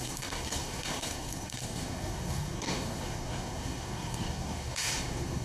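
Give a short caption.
Charcoal fires under spit-roasting whole pigs crackling with many small pops.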